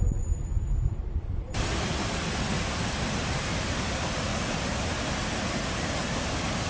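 Steady rush of fast-flowing river water over rapids, cutting in abruptly about two seconds in, after a low rumble.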